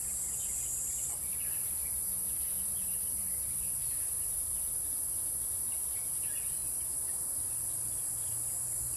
組合屋生態池, 埔里鎮桃米里 - Bird calls
Birds singing, Next to the ecological pool
Zoom H2n MS+XY
11 August, 07:12